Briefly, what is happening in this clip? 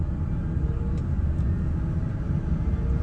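Steady low rumble of a Boeing 787-9 Dreamliner heard from inside the passenger cabin.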